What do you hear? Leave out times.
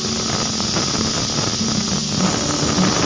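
Pressure cooker whistling: steam jets out past the weighted whistle valve on the lid in a loud, steady, high hiss, the sign that the cooker is at full pressure.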